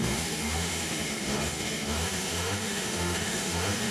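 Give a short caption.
Small two-stroke grass-cutter engine running, revved from a radio-control transmitter.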